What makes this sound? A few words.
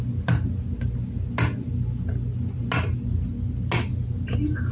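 toy figurine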